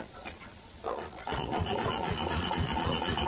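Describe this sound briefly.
Small hand-held steel cutting tool scraping the inside edge of a metal pocket-watch case ring in short, rapid strokes. Faint.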